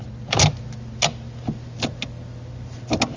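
Handbrake lever and its drift button on a 2022 Subaru BRZ being worked by hand: scattered sharp clicks about a second apart, then a quick cluster of clicks near the end.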